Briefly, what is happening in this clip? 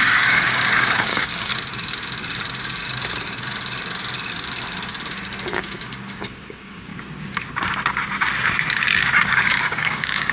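A die-cast toy car's wheels rolling on a wooden floor as it is pushed by hand.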